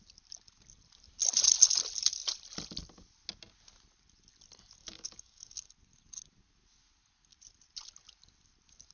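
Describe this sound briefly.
A hooked peacock bass thrashing at the water's surface as it is brought to hand beside a kayak, throwing a series of short splashes.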